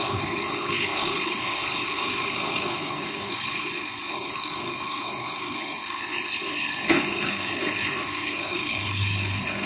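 KM straight knife cloth cutting machine running steadily as its upright reciprocating blade cuts through a stack of fabric layers, with a sharp click about seven seconds in.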